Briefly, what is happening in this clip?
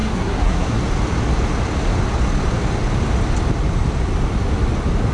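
Steady city street ambience: a continuous low roar of traffic mixed with wind noise on the microphone.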